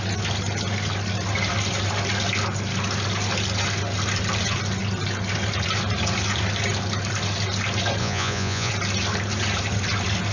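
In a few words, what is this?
water tap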